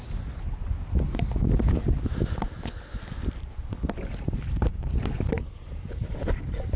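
Wind buffeting the microphone as a steady low rumble, with scattered knocks and clicks, the sharpest about four and a half seconds in.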